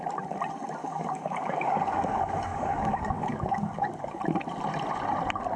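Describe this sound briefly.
Underwater sound through a camera's waterproof housing.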